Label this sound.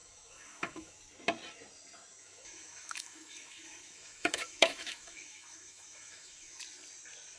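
ladle pouring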